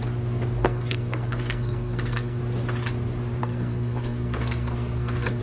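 Scattered sharp clicks, a few a second at irregular intervals, like camera shutters firing, over a steady low electrical hum.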